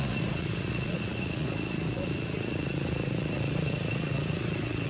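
Insects calling in a steady, high, unbroken drone, over a low steady rumble.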